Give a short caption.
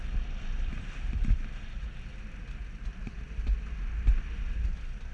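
Alpine coaster sled running down its steel rail track: the wheels rumble and rattle over the rails with frequent short knocks, and wind blows on the microphone.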